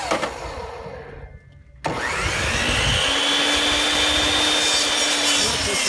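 Electric sliding compound miter saw winding down, then switched on about one and a half seconds in, its whine rising and levelling off as the blade spins up. It runs steadily while the blade is brought down through whitefish, then is switched off near the end and winds down.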